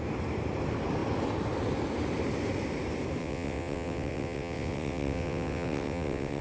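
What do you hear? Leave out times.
Sea surf washing over a rocky shoreline, a steady rushing that cuts in after a brief gap.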